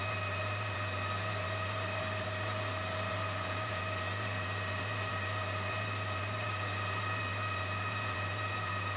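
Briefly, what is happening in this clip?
Metal lathe running steadily while aluminium bar stock is faced and drilled.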